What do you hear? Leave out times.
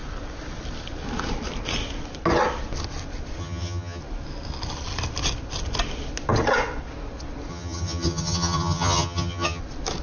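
Chef's knife cutting through a small fish on a plastic cutting board: scattered knocks and scrapes of the blade on the board.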